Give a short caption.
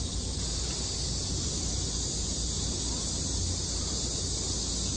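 Steady outdoor ambience: a constant high chirring of insects over a low, even rumble.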